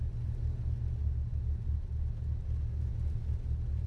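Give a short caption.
Piston engines of a Cessna 402 twin running steadily, heard inside the cockpit as a loud, even, deep drone that neither rises nor falls.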